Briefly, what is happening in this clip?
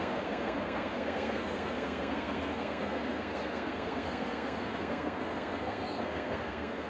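Union Pacific garbage train's freight cars, loaded with waste containers, rolling past on the rails: a loud, steady rolling noise of wheels on track with no let-up.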